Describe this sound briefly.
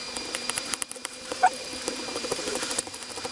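Small clicks, taps and scratches of metal and plastic parts being handled and pried while a Märklin E63 model locomotive chassis is taken apart with a small screwdriver.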